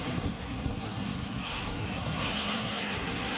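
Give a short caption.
Several racing kart engines running hard on a circuit, their pitch climbing and falling again and again as the karts accelerate out of corners and back off into them, the engine notes overlapping one another.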